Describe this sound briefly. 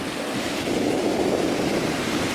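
Ocean surf breaking and washing up the shore, the rush of water swelling and fading several times as waves come in.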